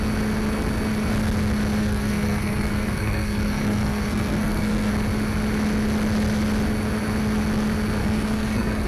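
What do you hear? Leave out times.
Multiplex FunCub RC plane's electric motor and propeller heard up close in flight: a loud, steady drone with a whine.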